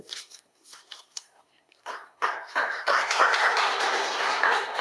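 Audience applauding: a few scattered claps at first, building to steady applause about two seconds in.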